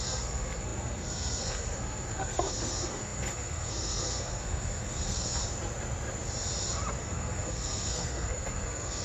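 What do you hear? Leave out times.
Hens clucking softly as they peck at a feeder.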